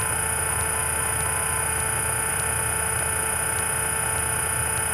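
Cessna 172's engine and propeller running steadily, heard from inside the cabin as an even low drone with a thin high-pitched whine over it.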